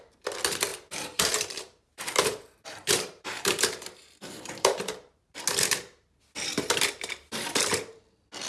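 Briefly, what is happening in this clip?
Toy cars dropping one after another off a wooden slide into a bucket piled with other toy cars.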